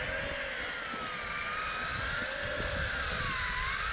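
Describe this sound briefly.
Electric fishing reel's motor winding in line under load, hauling a hooked fish up: a continuous whine that slowly rises and falls in pitch, over low wind and water noise.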